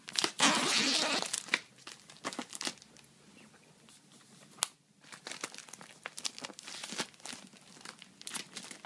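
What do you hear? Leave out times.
Plastic shrink-wrap on a laptop box being slit with a fingernail and torn off by hand. Scattered small scratches and clicks are broken by several longer crinkling tears.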